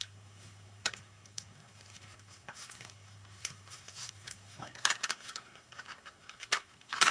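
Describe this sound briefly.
Irregular clicks and clacks of plastic and metal parts being handled and pried at while a Mac mini's optical drive and fan assembly is worked loose by hand.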